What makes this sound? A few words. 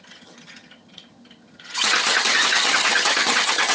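cocktail shaker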